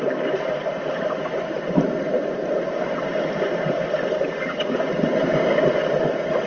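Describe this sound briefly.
Underwater swimming-pool sound picked up by a submerged camera: a steady muffled rush of water, with scattered knocks and thuds from players struggling at the bottom.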